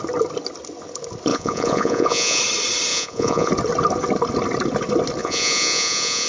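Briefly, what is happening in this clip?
Scuba diver breathing through a demand regulator underwater, heard through a camera housing.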